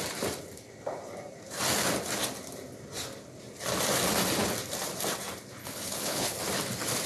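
Thin plastic carrier bag rustling and crinkling in irregular bursts as a pair of shoes is stuffed into it.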